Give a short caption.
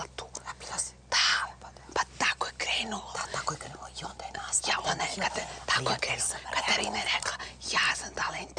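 Two women talking to each other in hushed, whispered voices.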